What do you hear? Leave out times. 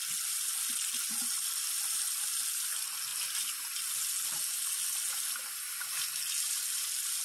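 Bathroom sink tap running hot water in a steady rush, with occasional light knocks of a scrub brush against the basin.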